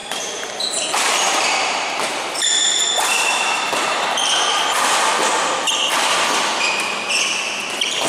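Court shoes squeaking in short, high-pitched chirps on a badminton court floor, with occasional sharp racket-on-shuttlecock hits, echoing in a large sports hall.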